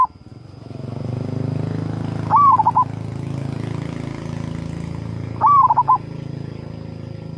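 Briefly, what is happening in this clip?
Zebra dove (perkutut) cooing.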